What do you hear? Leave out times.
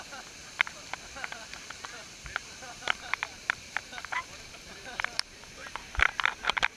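Water splashing and slapping against a camera's waterproof housing at the surface of a swimming hole, in irregular sharp slaps over the steady rush of a waterfall.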